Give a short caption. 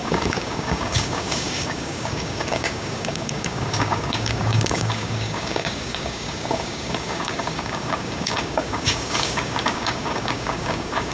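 Calico cat crunching dry kibble from a plastic bowl: an irregular run of sharp crunches and clicks as the pellets are bitten and knock against the bowl.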